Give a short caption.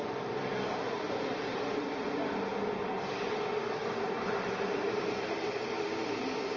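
A large lathe's motorised turret tool post indexing round to a new station. It runs as a steady mechanical hum with a constant tone.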